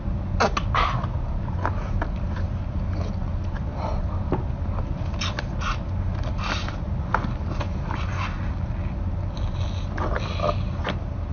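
Sucking and slurping at the open end of a large cooked lobster tail to draw the meat out, with short clicks and scrapes of the shell in the hands and a few longer hissing sucks.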